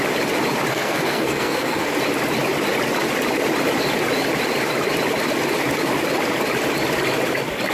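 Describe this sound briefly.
Shallow forest stream running and trickling over rocks, a steady rush of water.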